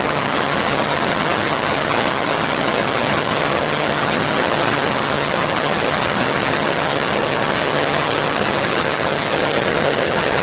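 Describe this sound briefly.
Forest waterfall cascading over boulders: a loud, steady rush of whitewater.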